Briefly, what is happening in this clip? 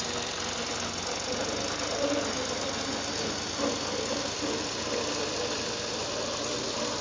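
Farm tractor's diesel engine running while it powers the hydraulic tipper of a trolley, raising the bed to dump a load of soil, with a few sharp knocks along the way.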